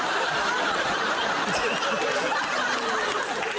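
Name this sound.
audience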